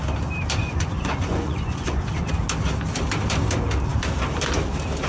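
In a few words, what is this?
wind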